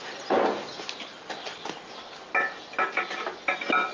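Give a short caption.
Hammer tapping on the camshaft of a D115 tractor engine as it is driven into new camshaft bushings in the block: a few separate sharp metallic strikes.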